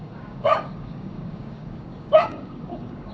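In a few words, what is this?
animal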